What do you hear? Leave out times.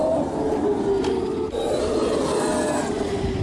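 Traxxas X-Maxx RC monster truck's brushless electric motor whining as it drives over grass, its pitch falling and rising with speed, over tyre and drivetrain noise.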